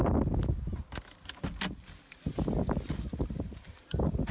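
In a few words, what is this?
wind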